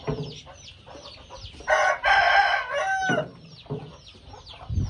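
A rooster crows once, starting about two seconds in and lasting about a second and a half, ending on a falling note. Underneath it many young chicks peep steadily in short, high, falling chirps.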